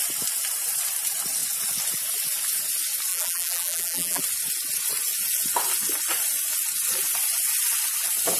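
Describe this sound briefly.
Onion wedges frying in hot oil in a kadai, a steady sizzle, with a few light knocks as they are stirred.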